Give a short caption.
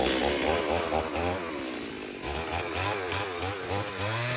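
Stihl MS 382 two-stroke chainsaw ripping a log lengthwise into a thin plank.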